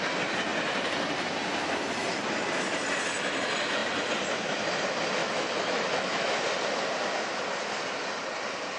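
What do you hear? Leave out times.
Norfolk Southern diesel freight locomotive sounding its air horn in three long blasts.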